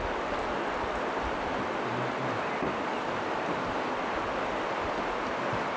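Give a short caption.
Steady rush of shallow river water running over a stony bed, even and unbroken, with a couple of faint brief ticks.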